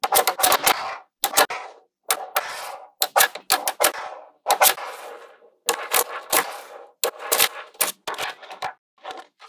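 Small neodymium magnetic balls clicking and snapping together in quick clusters of sharp clicks, each followed by a brief rattle as the balls settle against one another.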